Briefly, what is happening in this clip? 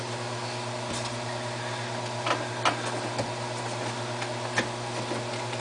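Window air conditioner running with a steady electrical hum from its fan motor, its compressor not coming on. A few light clicks and taps of a screwdriver working on the unit's panel screws are scattered through it.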